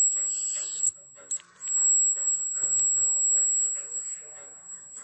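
Homemade scrap-iron-core step-up transformer, driven at about 4 kHz by a 555 timer, whining with a steady high-pitched tone. The whine cuts out briefly about half a second in, then comes back.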